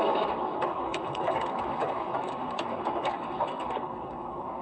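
Steady road and engine noise heard inside a moving car through a dashcam microphone, with irregular sharp clicks and ticks on top, the loudest about two and a half seconds in.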